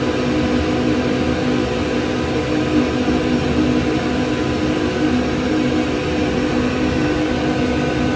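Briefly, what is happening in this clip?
Combustion blower of an A. O. Smith Cyclone MXi BTH-150 commercial gas water heater running steadily during its pre-purge before ignition: a steady whir with a few steady humming tones.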